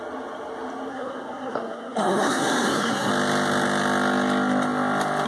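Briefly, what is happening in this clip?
Braun Tassimo pod coffee machine brewing, its normal tractor-like working noise.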